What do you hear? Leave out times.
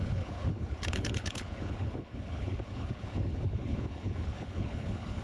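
Wind buffeting the microphone over the steady wash of the sea, heavy in the low rumble.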